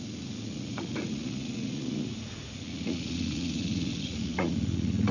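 A motor vehicle engine running steadily, getting louder about three seconds in, with a few sharp metallic clicks as a brake caliper is worked onto its rotor.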